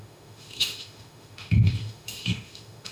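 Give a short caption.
A metal fork clicking and scraping against a ceramic plate and clam and mussel shells, with chewing between. The sounds come as about half a dozen separate short bursts.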